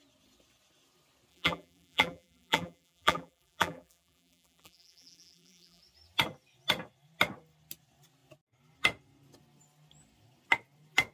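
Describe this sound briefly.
Wooden mallet striking a steel chisel to cut a mortise in a wooden plank.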